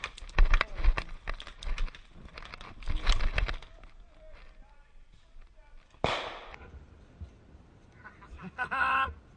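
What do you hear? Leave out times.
Crackling and rustling in dry leaf litter.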